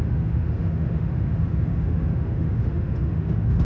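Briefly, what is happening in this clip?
Airliner cabin noise.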